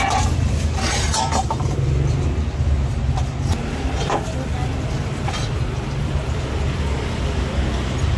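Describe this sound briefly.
Steady low rumble of street traffic, with scattered knocks and clinks.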